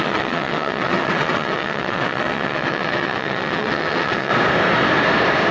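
Jet airliner engines running: a steady rush of noise with a faint whine held at one pitch.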